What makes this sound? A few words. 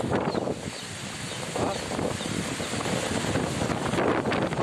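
wind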